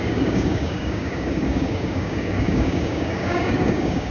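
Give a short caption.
Rumble of an electric train running on the line.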